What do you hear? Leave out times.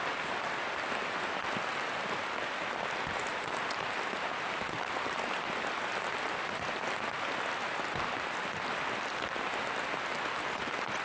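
Steady rain falling in a forest, with irregular sharp drops striking close by.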